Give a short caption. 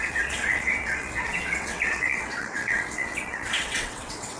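A bird singing fast runs of short chirps in two long bouts.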